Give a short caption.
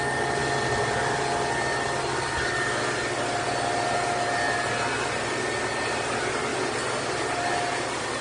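Okamoto 820A hydraulic surface grinder running, its electric motors and hydraulic unit giving a steady, even hum.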